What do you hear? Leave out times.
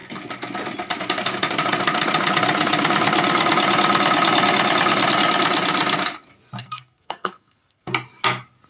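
Domestic sewing machine stitching fabric in two runs.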